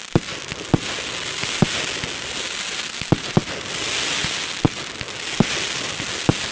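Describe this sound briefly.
Fireworks display: a rapid series of sharp bangs from aerial shells bursting, over a continuous hiss and crackle of glittering stars.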